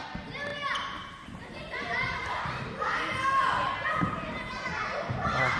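A group of children calling out and chattering excitedly during an active game, their voices overlapping and echoing in a large gymnasium.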